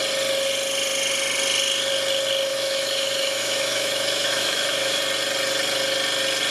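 Scroll saw running steadily, its blade cutting V-shaped notches into a thick block of cherry hardwood.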